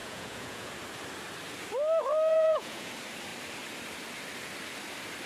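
Waterfall rushing steadily at close range. About two seconds in, one loud pitched call rises, dips briefly and holds for under a second.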